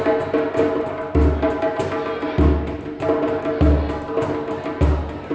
Helios Theatre, Hamm, Germany - Yemi Ojo warm-up jam...
… we are with a group of young people in the beautiful attic Café above Helios Theatre… a workshop organized by FUgE with Marcos da Costa Melo leading it… it’s break time… Yemi Ojo, supported by his son Leon get a jamming session going on the drums…